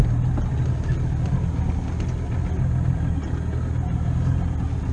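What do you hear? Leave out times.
Small boat's outboard motor running steadily underway, a low drone.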